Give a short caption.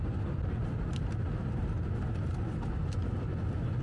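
Steady loud drone of an airliner cabin: jet engines and rushing air.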